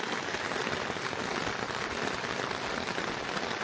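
Rain falling steadily: a dense, even hiss of drops that holds at one level throughout.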